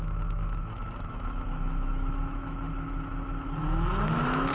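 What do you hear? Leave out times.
Classic modified pulling tractor engine, heard from on board beside its vertical exhaust stack, idling steadily at the starting line.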